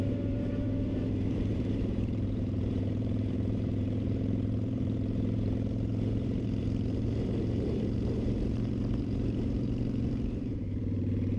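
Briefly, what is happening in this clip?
Motorcycle engine running steadily at cruising speed with wind rush, heard from the rider's seat.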